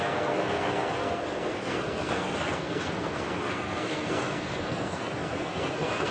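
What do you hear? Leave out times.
Freight train rolling past at close range.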